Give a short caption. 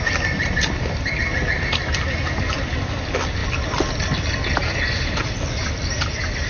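Soft clicks and smacks of people eating fried chicken legs by hand.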